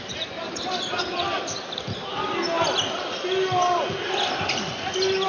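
Live basketball court sound: a ball bouncing on a hardwood floor and sneakers squealing several times in short rising and falling chirps, over the steady murmur of an arena crowd.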